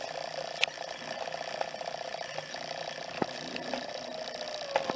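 Domestic cat giving a low, continuous rattling threat growl, which turns into a drawn-out yowl near the end. A few sharp clicks sound over it.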